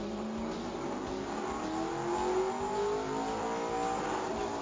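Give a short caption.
Circle-track race car engine running on a load-controlled chassis dyno.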